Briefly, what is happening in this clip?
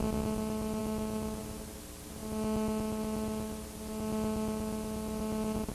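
A steady low-pitched hum with a row of overtones, swelling and fading in slow waves.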